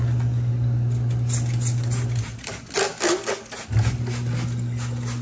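Dishwasher motor humming steadily, pausing for about a second and a half midway before starting again. Several quick hissing squirts from a trigger spray bottle of stainless steel polish, mostly around the pause.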